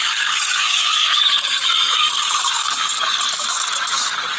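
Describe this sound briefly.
La Marzocco Strada AV's cool-touch steam wand hissing in a stainless steel pitcher of milk.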